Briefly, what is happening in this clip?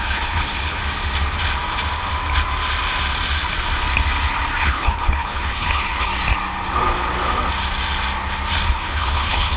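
Rental go-kart engine running hard while being driven around the track. Its note rises and falls gently as the kart slows for corners and speeds up again, over a constant low rumble.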